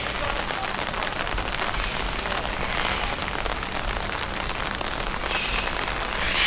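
Rain falling and pattering on surfaces, an even hiss dotted with many small drop ticks, with a low rumble underneath. A brief louder hiss comes near the end.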